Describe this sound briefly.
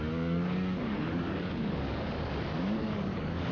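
Honda CRF250R motocross bike's single-cylinder four-stroke engine ridden hard, its note climbing and falling as the throttle is worked through the gears.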